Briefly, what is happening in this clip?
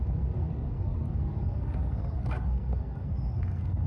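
Inline figure roller skate wheels rolling on plastic rink tiles, a steady rumble.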